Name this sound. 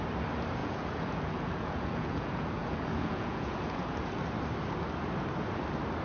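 traffic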